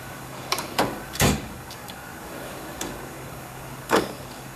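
Metal tool-box drawers being shut and pulled open on their slides: several sharp clicks and knocks, with the loudest thumps about one and a half seconds in and again near the end.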